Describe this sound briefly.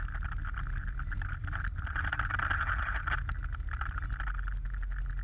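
Motorcycle ride heard from a camera mounted on the bike: a steady, loud rumble of the engine and road wind, with no sudden events.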